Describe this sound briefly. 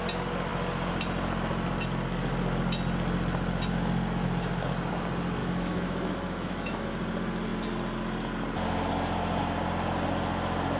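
Kubota L3901 compact tractor's three-cylinder diesel engine running steadily while its front loader carries a log.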